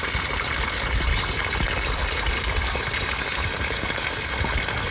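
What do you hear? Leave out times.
A thin stream of spring water falling from a bank and splashing steadily.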